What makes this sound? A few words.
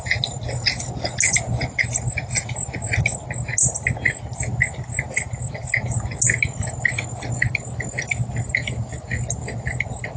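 footsteps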